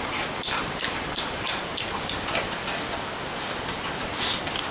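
A Chow Chow crunching a dog cookie: a run of sharp crunching clicks, about three a second, that thins out after about three seconds.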